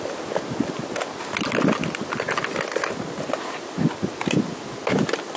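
Small twig fire crackling, with irregular sharp pops and clicks.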